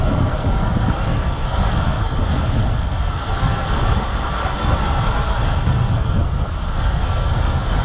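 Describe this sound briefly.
Wind buffeting the microphone of an action camera riding on a moving road bike: a steady low rumble with a hiss over it, and a few faint ticks now and then.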